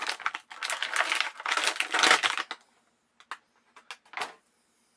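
Clear plastic action-figure packaging tray crackling and clicking as the figure is worked out of it. A dense run of crackles lasts about three seconds, followed by a few separate clicks.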